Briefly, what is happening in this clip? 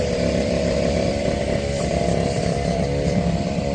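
A small engine running steadily at a constant speed, its even hum unchanged throughout.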